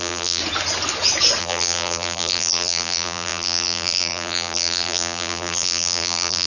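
Water splashing and dripping as a hand net is swept through a shallow fish pond and lifted out, an irregular crackle of small splashes.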